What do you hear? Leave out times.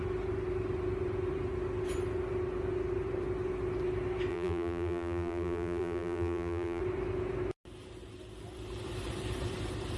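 Motor ferry's engine running under way: a steady low rumble with a constant hum on top.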